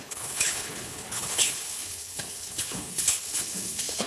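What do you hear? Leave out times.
Cobra 2100 case erector running.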